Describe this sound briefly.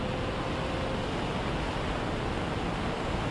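Wind rushing over the camera's microphone during a tandem parachute descent under an open canopy: a loud, steady rush of noise.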